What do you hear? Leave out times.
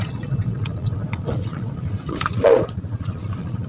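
Fishing rods and reels being handled on a bamboo raft: scattered clicks and knocks.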